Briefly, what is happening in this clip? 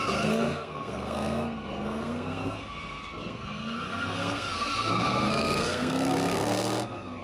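A Chevrolet Camaro doing donuts.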